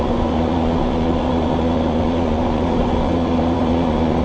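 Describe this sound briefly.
Bobcat T650 compact track loader's diesel engine running.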